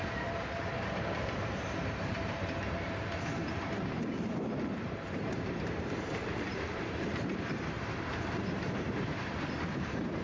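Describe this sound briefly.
Freight train of tank cars rolling past at close range: a steady rumble of steel wheels on rail with a repeating clickety-clack as the wheel trucks pass over rail joints.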